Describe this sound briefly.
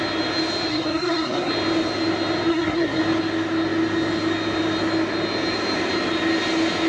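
Airbus A330-302's twin General Electric CF6-80E1 turbofans running at low taxi power: a steady jet whine with a constant mid-pitched drone and thin high whistling tones.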